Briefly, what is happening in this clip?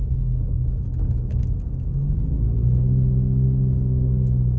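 Car engine and road rumble heard from inside the cabin while driving slowly.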